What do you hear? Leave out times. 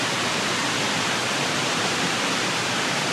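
Steady rush of water from a tall waterfall that is mostly frozen into an icefall, with water still falling over its upper tiers: an even hiss with no lulls.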